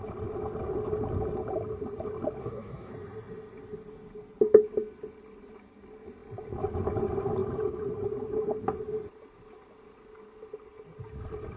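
Scuba diver breathing through a regulator underwater: three bursts of exhaled bubbles, each a few seconds long, with quieter gaps between. A sharp knock about four and a half seconds in is the loudest sound, over a steady low hum.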